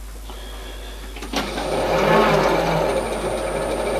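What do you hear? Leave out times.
Milling machine spindle running with a steady motor whine while a small spot drill cuts a metal part.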